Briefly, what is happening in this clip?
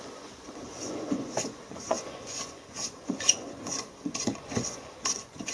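Light, irregular metallic clicks and taps as a Mamod toy steam roller is handled and the small safety valve on top of its boiler is unscrewed.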